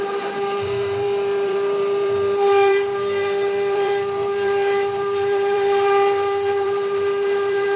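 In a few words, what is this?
CNC router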